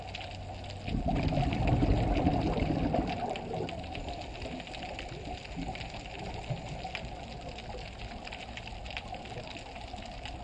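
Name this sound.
scuba bubbles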